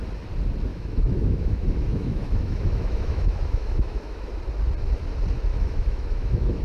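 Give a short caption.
Wind buffeting the camera's microphone in gusts, a low rumble that rises and falls over a faint steady hiss.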